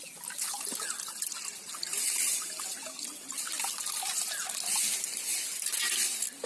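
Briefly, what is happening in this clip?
Pond water sloshing, trickling and dripping as a woven basket is dipped and lifted through shallow, weedy water.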